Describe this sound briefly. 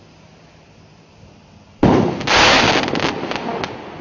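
Firework rocket.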